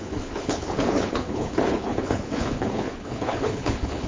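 Inflated latex balloons being handled and twisted together into a cluster, rubbing against each other with irregular soft taps.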